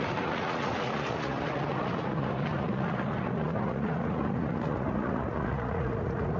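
Jet engine noise from a formation of four Sukhoi Su-57 fighters flying past: a loud, steady rumble that turns duller after about two seconds as the jets move away.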